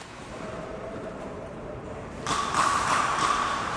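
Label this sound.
airsoft gun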